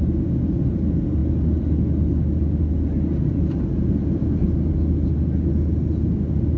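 Steady low rumble of a Ryanair Boeing 737-800's jet engines and airflow heard inside the passenger cabin in flight.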